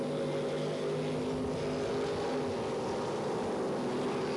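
Several IMCA stock cars' V8 engines running hard together as the cars race around a dirt oval, a steady, blended drone.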